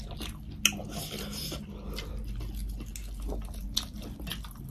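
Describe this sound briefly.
People chewing and crunching food while eating a rice meal by hand. Many small mouth clicks.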